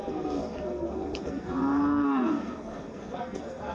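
A cow or calf moos once, a single pitched call under a second long about two seconds in, over background voices.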